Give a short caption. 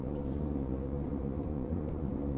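Steady, deep cabin drone of an Airbus A320neo in flight: engine and airflow noise heard inside the passenger cabin.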